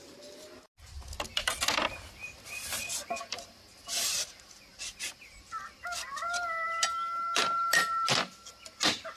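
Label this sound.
rooster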